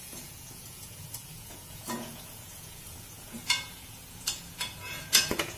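Momos frying in hot oil in a wok, a faint steady sizzle, with several short clinks and scrapes of a slotted spoon against the pan as the fried dumplings are lifted out.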